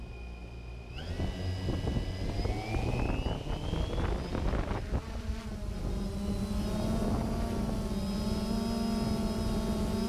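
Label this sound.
motor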